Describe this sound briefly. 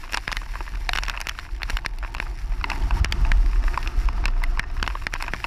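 Strong thunderstorm wind buffeting the microphone, with dense crackling clicks, rising and falling in gusts.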